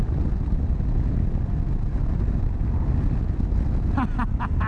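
Motorcycle riding at speed: steady low wind roar on the microphone mixed with the running of the KTM 790 Adventure's 799 cc LC8c parallel-twin engine.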